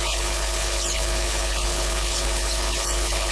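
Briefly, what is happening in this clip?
Steady electrical mains hum and buzz with many steady tones, with a man's voice faint beneath it.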